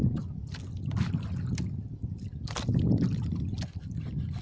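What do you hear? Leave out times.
Water sloshing and lapping against a small wooden boat in uneven low surges, with scattered sharp clicks and knocks from a knife cutting fish bait on a wooden paddle blade.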